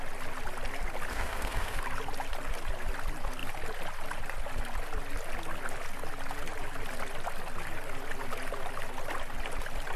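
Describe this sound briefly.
Steady rushing noise like running water, over a strong low steady hum. The sound pulses rapidly and evenly throughout, with faint wavering low tones beneath.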